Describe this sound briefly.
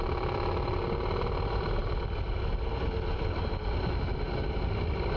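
Yamaha motorcycle engine running under way, its pitch easing off and picking up again a few times, over a heavy low rumble of wind on the bike-mounted camera's microphone.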